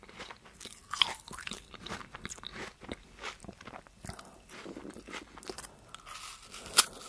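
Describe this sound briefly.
Pieces of apple being chewed close to a microphone.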